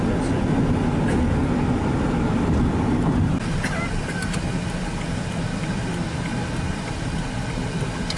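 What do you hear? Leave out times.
Steady road noise of a car driving, heard from inside the cabin.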